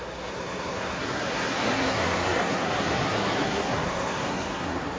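A car, a white SUV, drives past close by, its tyre and engine noise swelling to a peak midway and then fading. A short sharp knock comes just before the end.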